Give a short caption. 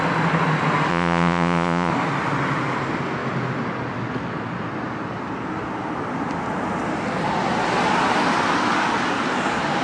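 A city bus drives off.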